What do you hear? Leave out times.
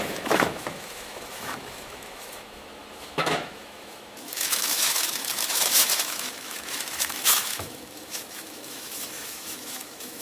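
Scattered light knocks, clicks and rustling of food handling: plastic-gloved hands crinkling and fried donuts and buns being set on paper-lined wooden trays.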